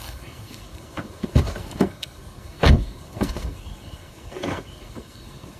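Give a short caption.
Several sharp clicks and clunks from the driver's door of a BMW 428i coupe as a hand works the door handle and its locks.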